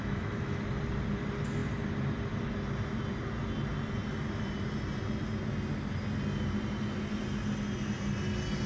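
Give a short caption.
Car driving in city traffic, heard from inside the cabin: steady engine and road noise with a faint constant hum.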